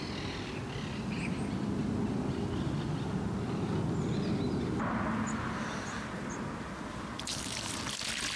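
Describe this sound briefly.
Low rumbling outdoor ambience with faint bird chirps.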